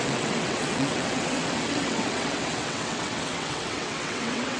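Steady, even rushing noise, with faint indistinct voices under it.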